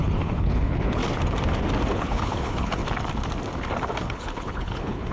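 Evil Undead downhill mountain bike descending a dirt trail at speed: a loud steady rush of wind and tyre rumble, with irregular rattling clicks and knocks from the bike over bumps.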